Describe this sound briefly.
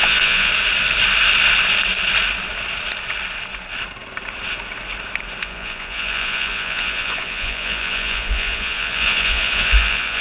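Motorcycle riding on a rough dirt track, its engine running steadily under wind rush on a helmet-mounted camera.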